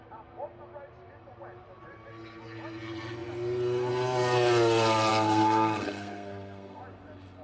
Unnamed Road, Derby, UK - british motorcycle grand prix 2007 ... motogp qualifying ...
british motorcycle grand prix 2007 ... motogp qualifying ... one point stereo mic to mini disk ...
England, United Kingdom